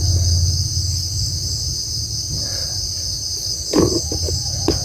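Steady high-pitched chirring of crickets, with a brief rustle about three and a half seconds in and a single sharp knock about a second later.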